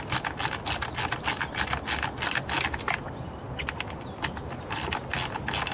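Ratcheting screwdriver clicking as T20 Torx screws are backed out of a chainsaw's side cover: a quick run of clicks, about five a second, with a break of about a second partway through.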